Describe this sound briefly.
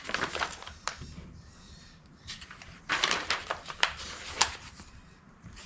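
Paper pages of a manual being leafed through and handled.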